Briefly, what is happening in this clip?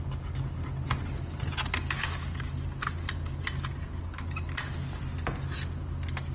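Scattered clicks and light taps of the round LED ceiling spotlight's plastic parts being handled and fitted back together.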